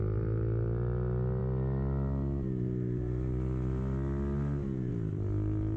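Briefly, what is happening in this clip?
125cc dirt bike engine running under way. Its pitch climbs and drops several times as the rider accelerates and eases off, settles to a steadier, lower note for a while.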